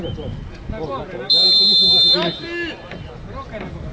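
Referee's whistle blown once, a loud shrill blast of just under a second, signalling a free kick to be taken. Players shout before and after it.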